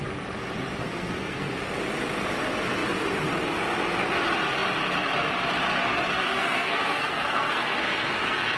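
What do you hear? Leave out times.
Tatra Phoenix 6x6 dump truck's diesel engine running under load as the truck drives over rough sandpit terrain.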